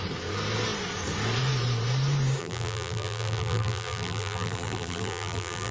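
A small off-road 4x4's engine, a Lada Niva, working hard in low gear as it climbs a rocky dirt track. The revs rise about one and a half seconds in, hold, and then ease back.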